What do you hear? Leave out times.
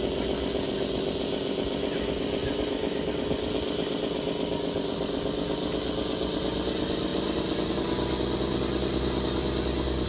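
1/14-scale RC Volvo 8x4 tipper truck driving.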